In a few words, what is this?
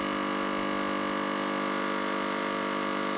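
headlight motor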